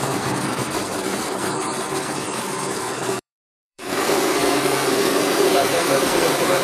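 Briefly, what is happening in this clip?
Electric countertop blender running steadily at speed.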